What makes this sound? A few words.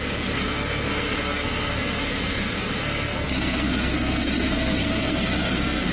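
forklift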